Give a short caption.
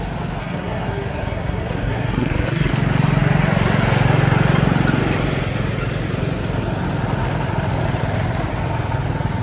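A motor vehicle passing by.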